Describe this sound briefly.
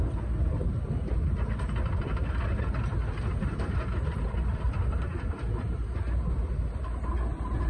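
Heavy diesel earthmoving machinery working: a loud, steady engine drone with a continuous mechanical rattle.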